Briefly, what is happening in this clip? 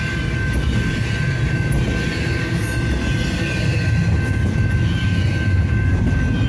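Union Pacific freight train rolling through a grade crossing: a loud, steady rumble of railcars with wheels clattering and clanking over the rails and a steady high-pitched tone over it.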